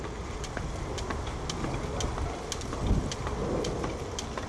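Jump rope slapping the ground about twice a second as she skips, over a steady low rumble, with one louder low thump about three seconds in.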